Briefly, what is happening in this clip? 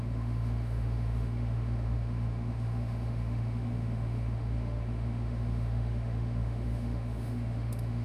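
Steady low mechanical hum.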